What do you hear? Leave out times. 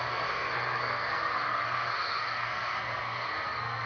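Boeing 747-400 jet engines running on the runway: a steady rushing noise with a thin high whine above it and a low hum beneath, swelling only slightly.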